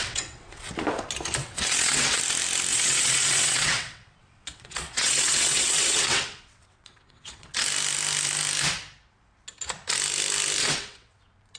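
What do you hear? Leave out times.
Impact wrench with a 19 mm socket hammering in about seven bursts with short pauses between them, the later bursts shorter. It is driving down the threaded rods of a coil-spring compressor, alternating between the two sides to compress the spring on a strut.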